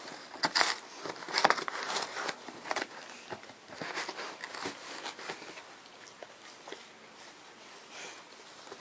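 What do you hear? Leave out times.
Newfoundland dog chewing and tearing a cardboard box: irregular crunching, crackling and ripping of the cardboard.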